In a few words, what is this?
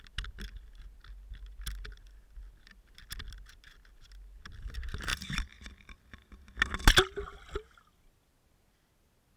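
underwater camera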